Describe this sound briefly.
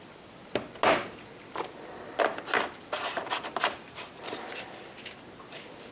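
Plastic paint-gun cup of mixed epoxy primer being handled: sharp clicks and snaps as the lid goes on.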